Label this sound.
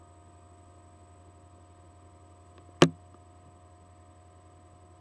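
electrical hum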